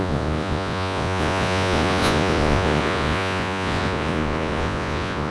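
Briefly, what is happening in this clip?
Sea surf washing against a rocky shore, with wind buffeting the microphone.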